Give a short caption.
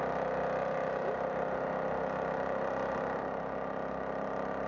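Mercedes-Benz C63 AMG's 6.2-litre V8 running hard at high speed, a steady many-toned engine note that slowly drops in pitch, with a few short breaks such as gear changes. The sound rings off the walls of a road tunnel.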